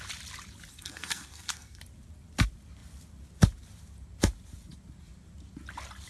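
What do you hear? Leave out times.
Wet feathers being plucked by hand from a bird's carcass: irregular wet rustling and squelching pulls, with several sharp clicks along the way.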